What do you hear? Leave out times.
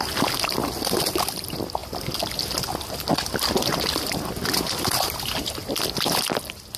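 Rubber waders working through thick wet mud.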